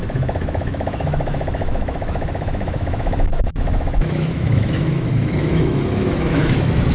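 Small motorcycle engines of loaded cargo motor tricycles running close by as they move off, with a fast, even putter. About four seconds in the sound changes to a rougher, lower engine noise.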